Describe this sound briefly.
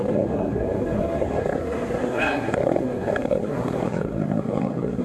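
Steady wind rush on an action camera's microphone while riding through city traffic, mixed with the engines of the motorcycles, jeepneys and cars close around.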